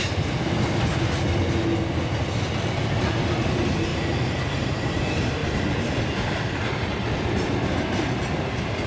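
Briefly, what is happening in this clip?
Loaded grain hopper wagons rolling past on a curve: a steady rumble and clatter of wheels on rail, with now and then a thin, high wheel squeal.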